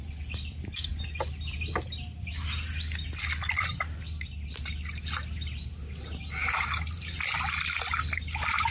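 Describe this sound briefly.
Small splashes and drips of bait being tossed into a shallow pond.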